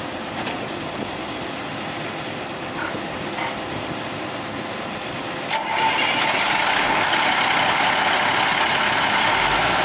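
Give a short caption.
Two knocks from the truck's cab door.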